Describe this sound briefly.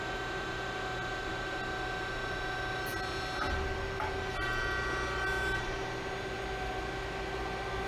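Steady hum of a Hoston 176-ton CNC press brake's 14.75 hp hydraulic pump running idle, a quiet-running machine.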